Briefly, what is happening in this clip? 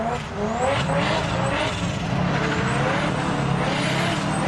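Two drift cars sliding in tandem, their engines revving up and down over and over as the drivers work the throttle.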